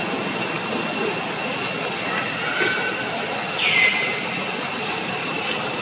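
Steady outdoor background: a constant hiss with a few steady high tones running through it. A short high-pitched call comes about four seconds in.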